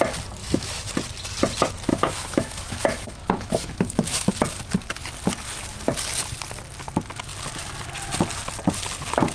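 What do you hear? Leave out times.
Plastic-gloved hands tossing raw chicken pieces in flour in a metal bowl. A steady rustle of flour runs under frequent, irregular short taps and pats as the pieces are turned over and knock against the bowl.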